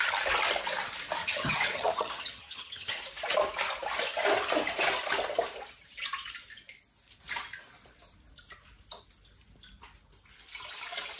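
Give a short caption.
Water splashing and sloshing in a basin as wet, plucked chickens are handled. It comes in irregular short bursts.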